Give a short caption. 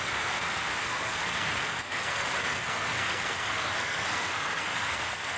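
Water pouring over a river weir and rushing through the stream below it: a steady, unbroken rush of white water.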